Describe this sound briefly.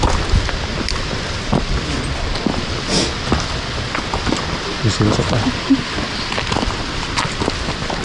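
Footsteps on a path of loose stones.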